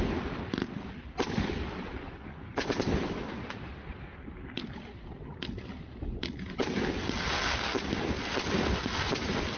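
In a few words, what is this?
firework cake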